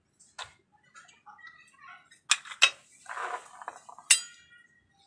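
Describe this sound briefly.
Kitchen knife blade clinking and scraping against abalone shells on a cutting board while the abalone meat is cut loose from the shell. There are a few sharp clinks.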